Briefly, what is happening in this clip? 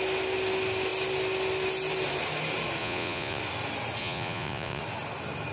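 Electrical wires being pulled through metal ceiling framing, rubbing and scraping against it in a continuous rasp broken by sharper scrapes.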